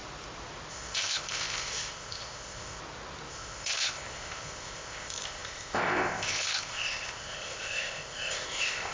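A few short, sharp clicks in a quiet hall: one about a second in, one about four seconds in, and a louder pair about six seconds in. Faint voices murmur near the end.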